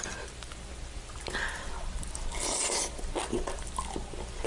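Close-miked eating: sharp clicks of chopsticks and a spoon against a ceramic bowl, and a mouthful of rice and kimchi bitten and chewed with light crunching.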